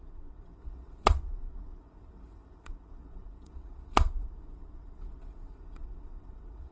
Sound effects > Objects / House appliances
GAMEVideo-Blue Snowball Microphone, MCU Nintendo, DS, Console, Open, Close Nicholas Judy TDC
A Nintendo DS console opening and closing.
Blue-brand, foley, open